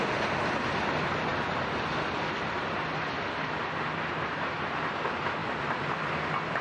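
Freight train cars rolling past on the mainline: a steady rumble of steel wheels on rail.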